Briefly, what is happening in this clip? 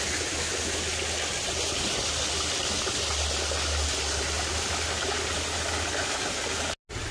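Waterfall.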